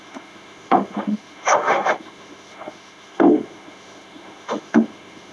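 Small handheld covering iron sliding and pressing on aircraft fabric along the edge of an inspection ring: a few short, soft scuffs and taps, the sharpest about three and a half seconds in.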